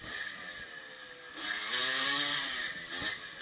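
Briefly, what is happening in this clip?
1984 Yamaha IT200's two-stroke single-cylinder engine revving up and down as it is ridden hard over a rough trail, its pitch rising and falling with each throttle change.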